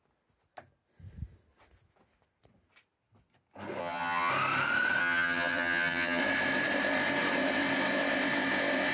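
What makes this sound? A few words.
milling machine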